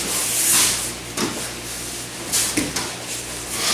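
Rustling of martial arts uniforms and bodies shifting and scuffing on foam floor mats as two people release a grappling hold and get up, in several short swishes.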